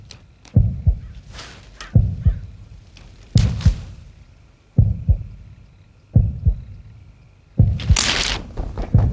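A slow heartbeat, a double thump repeating about every one and a half seconds. Short rushing hisses come between some beats, with a louder one about seven and a half seconds in, after which the beats come quicker.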